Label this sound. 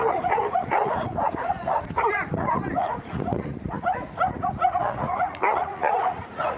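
dog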